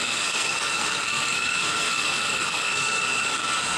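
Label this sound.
food chopper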